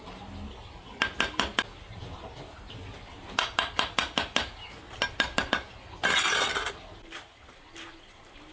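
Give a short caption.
Kitchenware clattering.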